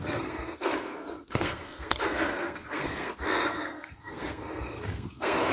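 A person panting heavily, breath after breath, out of breath from climbing a steep hill. There is a sharp knock near the end.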